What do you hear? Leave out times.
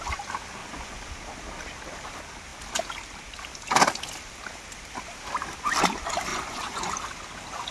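Pond water splashing and sloshing as fish are handled and pushed into sacks in shallow water.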